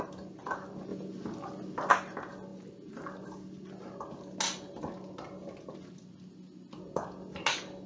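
Pork pieces being mixed by a gloved hand in a stainless steel bowl with egg and cornstarch, with occasional sharp knocks against the bowl, the loudest about two seconds in. A steady low hum runs underneath.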